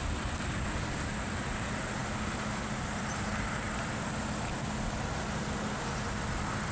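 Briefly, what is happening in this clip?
Steady outdoor background noise with a thin, continuous high-pitched tone and a faint low hum, and no distinct events.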